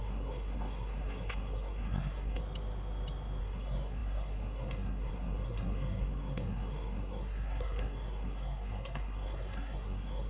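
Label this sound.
computer mouse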